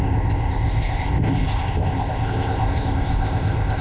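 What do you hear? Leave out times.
Steady rushing of water and air bubbles, with a low hum, heard by a camera submerged in a large aquarium tank.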